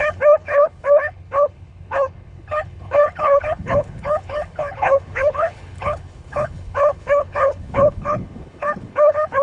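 Beagles baying: short, rapid calls, about three or four a second, with brief breaks, now and then two voices overlapping. This is the hounds giving tongue as they run a rabbit's scent line.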